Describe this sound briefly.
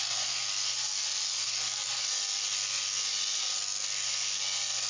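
Sheep-shearing handpiece on a jointed overhead drive arm running steadily, its comb and cutter clipping through a sheep's wool: a constant, even mechanical hum.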